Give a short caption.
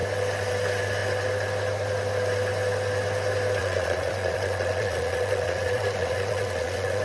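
Small bench lathe running at a steady speed, its motor and spindle giving a constant hum with a steady whine, while a boring bar takes light finishing cuts inside an aluminium part.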